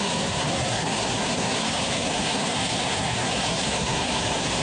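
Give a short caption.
Fast river water rushing steadily through the Eisbach standing wave, a loud, unbroken rush of whitewater.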